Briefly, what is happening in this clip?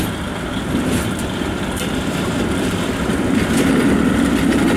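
SM42 diesel-electric shunting locomotive running under way.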